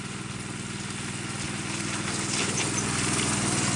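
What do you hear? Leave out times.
Small engine of a kids' off-road buggy running as it drives by. It grows louder and fades away several times, with a few sudden jumps in level.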